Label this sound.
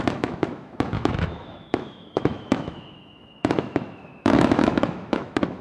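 fireworks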